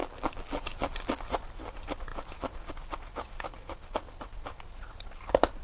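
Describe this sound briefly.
Pieces of chalk being bitten and chewed: a dense, continuous run of short crunches.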